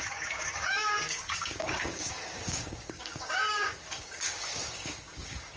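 Water sloshing and trickling in a concrete fish tank. Two short, high-pitched animal calls stand out about one and four seconds in, with a couple of sharp clicks.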